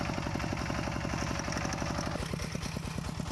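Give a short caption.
Heavy machine's engine running continuously, with a steady low firing rhythm.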